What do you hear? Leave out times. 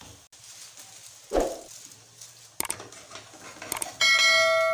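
Akara bean cakes frying in a little oil in a frying pan.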